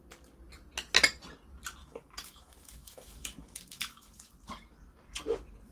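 Scattered light clinks of chopsticks against dishes, and the crackle of a dry sheet of seasoned laver (gim) being folded by hand around a bite of food. The sharpest clink comes about a second in.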